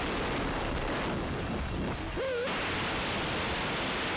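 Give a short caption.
Loud, steady rush of wind and road noise from a moving car, with wind buffeting the microphone.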